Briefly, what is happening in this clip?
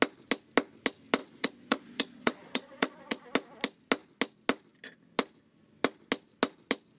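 Hand hammer striking a red-hot leaf-spring machete blade on a steel post anvil.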